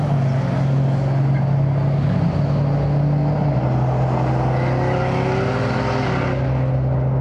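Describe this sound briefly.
Drag car's engine holding steady revs on the starting line with a couple of short revs.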